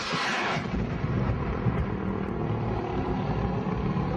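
Military helicopter's engine and rotor running with a steady drone. A loud burst of noise lasts under a second at the start.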